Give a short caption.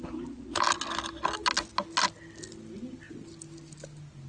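A metal chain necklace jingling as it is lifted out of its box and handled.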